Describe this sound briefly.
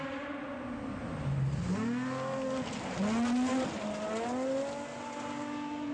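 Rally cars going past hard on a gravel road, engines revving up and dropping back again and again through gear changes, with gravel and tyre noise as they pass.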